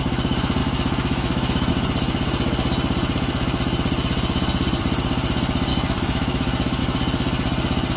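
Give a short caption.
The sawmill's 14 hp gas engine idling steadily with no cut under way.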